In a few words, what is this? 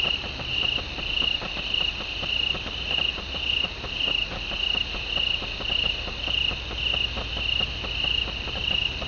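cricket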